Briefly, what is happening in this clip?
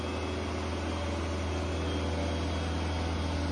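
A boat travel lift's engine running steadily, a loud deep drone with a few faint steady tones above it.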